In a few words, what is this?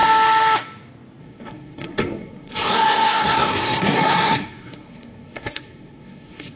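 electric screwdriver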